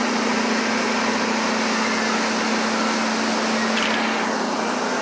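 Boat running at speed: a steady engine drone under the rush of wind and churning wake water.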